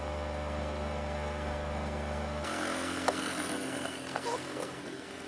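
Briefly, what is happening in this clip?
Small passenger ferry's engine running steadily, heard on board.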